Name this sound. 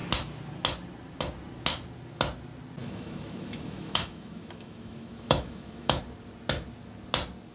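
hammer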